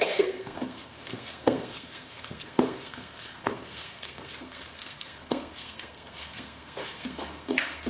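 Paper playing cards laid one by one onto a wooden tabletop as they are counted, a light tap about every second. A cough right at the start.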